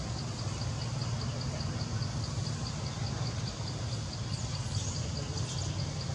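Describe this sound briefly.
Outdoor ambience.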